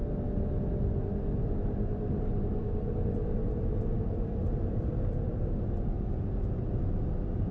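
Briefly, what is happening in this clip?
2020 Audi RS6's twin-turbo V8 at full throttle, its note climbing slowly in fifth gear at high speed.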